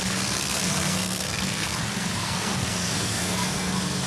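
Engines of several demolition derby cars running at once on the dirt track, a loud, steady, low engine drone.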